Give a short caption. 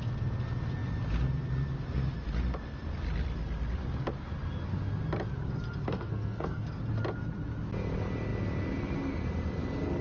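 A vehicle's engine running steadily as it drives slowly across a desert dirt lot, with voices in the background.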